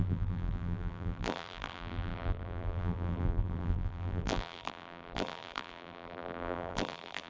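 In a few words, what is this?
rifle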